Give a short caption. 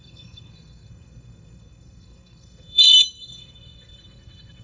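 Retriever trainer's dog whistle.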